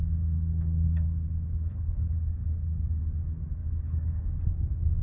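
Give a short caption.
Small boat motor running steadily, a low even hum that drives the boat along.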